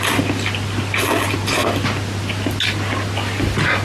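People slurping and chewing instant noodles in broth, in several short noisy bursts, with a light click of cutlery against a bowl.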